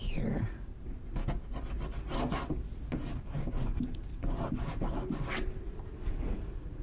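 Mungyo oil pastel scrubbed back and forth on heavy paper in short, irregular scratchy strokes.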